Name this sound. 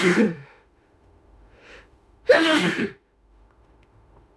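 sneeze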